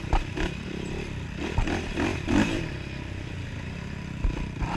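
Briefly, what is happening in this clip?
Race quad's engine heard from a camera on board, revving up and falling back repeatedly as it is ridden along a rough dirt trail, with frequent knocks and rattles as the machine bounces over ruts and roots.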